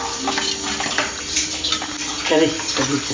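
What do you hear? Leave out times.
Water running in a kitchen.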